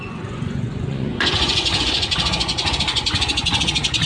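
Suzuki Smash motorcycle's single-cylinder four-stroke engine started, catching suddenly about one and a half seconds in and then running with an uneven 'degedek degedek' stutter. The owner suspects a weak ignition spark behind the rough running.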